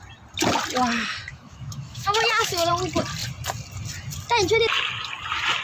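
Water splashing and sloshing in a shallow river, with short exclamations from voices in between; a hissing splash builds near the end.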